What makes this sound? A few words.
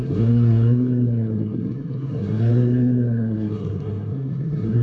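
car engine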